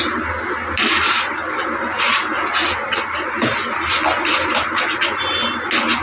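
Hands rubbing oil over a ball of dough in a plastic bowl: soft irregular pats and light clicks of hands and dough against the bowl, with a sharper click about half a second in.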